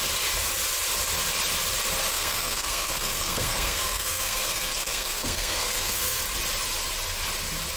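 Pigeon peas, dried shrimp and ground spices sizzling in hot oil in a pot while being stirred, the sizzle slowly easing. A short knock near the end.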